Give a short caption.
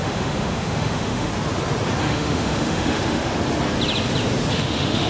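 Steady rushing outdoor background noise, growing slightly louder.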